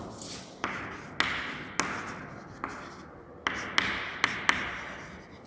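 Chalk writing on a chalkboard: about ten sharp taps as the chalk strikes the board, each trailing off into a scratchy stroke.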